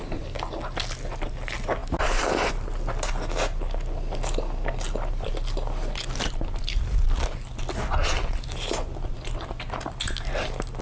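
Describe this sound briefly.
Close-miked eating sounds of a man biting meat off a roasted chicken leg and chewing it, with many small wet mouth clicks.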